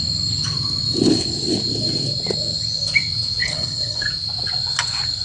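Crickets trilling in one steady high note, with a few faint short bird chirps and a soft thump about a second in.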